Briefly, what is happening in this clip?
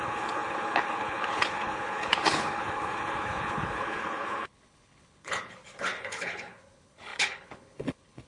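Belt grinder sanding the edge of a wooden scabbard piece: a loud, steady grinding hiss over the motor's hum.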